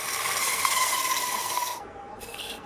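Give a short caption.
Hand-held chisel cutting a large spinning wood blank on a homemade lathe: a continuous rasping scrape of steel on wood, over the steady hum of the lathe's electric motor.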